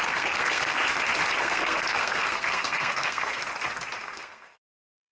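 Audience applauding, the clapping fading and then cutting off about four and a half seconds in.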